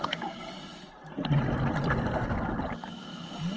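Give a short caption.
Scuba diver breathing through a regulator underwater.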